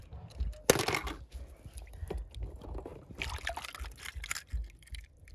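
Water splashing and dripping as a wet die-cast toy car is lifted out of a tub of water and handled, with a sharp click and splash about a second in and a longer splashy stretch around the fourth second.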